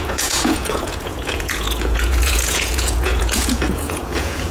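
Close-up crunchy chewing of a breaded fried chicken wing: a run of sharp, crisp crunches, densest in the first second and thinning out toward the end.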